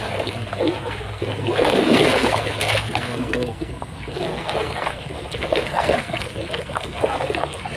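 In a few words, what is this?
wading splashes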